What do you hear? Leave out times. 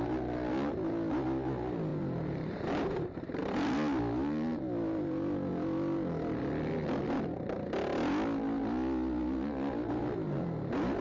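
Motocross bike engine heard from the rider's helmet, revving hard and backing off again and again as it shifts through the gears, with wind rushing over the microphone.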